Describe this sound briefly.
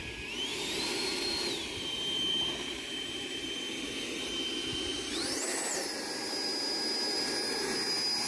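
Electric ducted fan of an FMS 80 mm Dassault Rafale RC jet whining as the model taxis.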